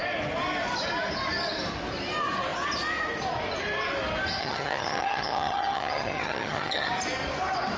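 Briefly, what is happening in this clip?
Basketball game in a gymnasium: crowd voices and shouting echo through the hall while a basketball is dribbled on the hardwood floor.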